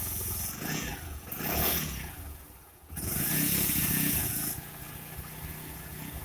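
Bajaj single-cylinder four-stroke motorcycle engine, air-cooled, running with its valve tappets freshly adjusted, without the tappet tick. It is blipped briefly about one and a half seconds in, revved harder for a second or two a little later, then settles to a steady idle.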